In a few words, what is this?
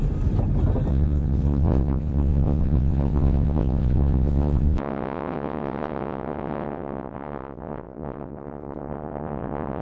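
car engine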